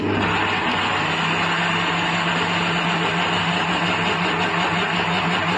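Electric mixer grinder switched on with a steel jar of wheat grains and water, starting suddenly and running at a steady loud whirr as it grinds the wet wheat, with a steady low motor hum underneath.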